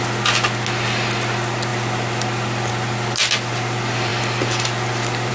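Small clicks and taps of a watch strap and its tiny metal pins being handled on a wooden desk, with one sharp click about three seconds in, the loudest sound here. A steady low hum runs underneath.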